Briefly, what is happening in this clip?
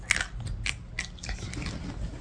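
Close biting and chewing sounds: a run of small sharp crunchy clicks at the mouth.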